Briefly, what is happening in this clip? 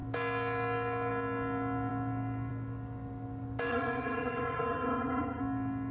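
The hour bell of the Kremlin's Spasskaya Tower clock (the Kremlin chimes) striking midnight.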